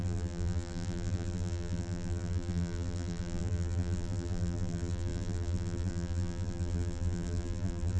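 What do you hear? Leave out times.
Helicopter engine and rotor running steadily with a constant low hum and hiss.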